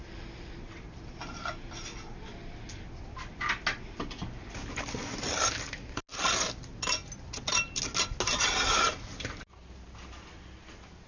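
Hot embers and ash being scraped out of a mud stove into a pan: a run of rough scraping and rasping strokes with a few sharp knocks, starting about three and a half seconds in and stopping a couple of seconds before the end.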